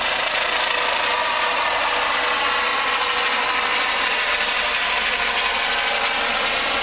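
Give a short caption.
Medevac helicopter flying low overhead just after lifting off: loud, steady rotor and turbine noise with a dense whine.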